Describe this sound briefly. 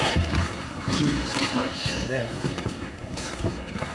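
A few basketball bounces on a hardwood gym floor, echoing in the large hall, under indistinct voices.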